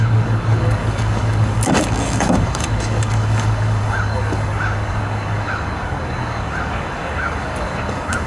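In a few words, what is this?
car door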